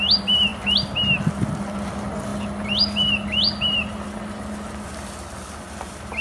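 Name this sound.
bird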